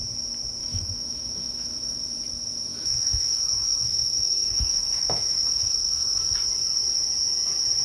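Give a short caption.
Steady high-pitched insect trill, unbroken throughout, its loudness stepping up and down abruptly a few times. A few faint soft knocks sound underneath.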